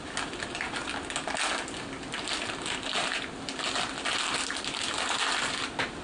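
Plastic sweets packet crinkling and rustling as it is handled and a strawberry lace is pulled out, in irregular crackles with a sharp one about a second in; it stops shortly before the end.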